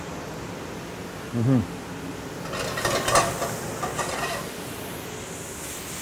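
Scallops searing in a very hot pan: a steady sizzle, with scraping and clattering as they are stirred and tossed in the pan from about two and a half to four seconds in.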